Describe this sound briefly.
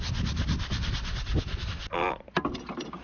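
A rag rubbed briskly back and forth over fibreglass, wiping it down with mineral spirits to clean the sanded surface before epoxying.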